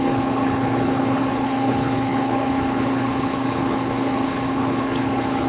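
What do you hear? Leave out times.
Steady hum of a powered-up Mazak QT-20N CNC lathe, with several constant tones. The X and Z axis slides are being jogged and add little sound of their own: the axes are quiet.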